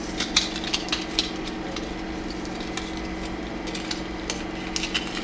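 Scattered small clicks and rustles of hands handling a wireless charging puck, its cable and its white packaging, over a steady low hum.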